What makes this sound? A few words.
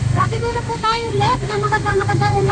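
motorcycle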